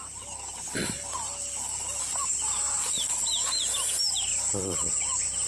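Birds calling in the open: a string of short, quick chirps, then a longer wavering call starting near the end, over a thin steady high tone.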